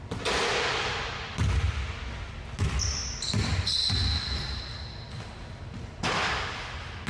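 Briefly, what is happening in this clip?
A basketball bouncing on a hardwood gym floor: irregular dribbles and rebounds, each thud echoing in the large hall, with a few short high sneaker squeaks.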